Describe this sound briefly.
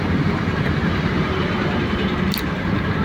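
Steady low background rumble.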